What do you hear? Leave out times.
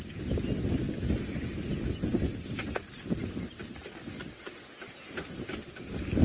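Gusty storm wind buffeting the microphone, a low rumbling rush that swells and fades.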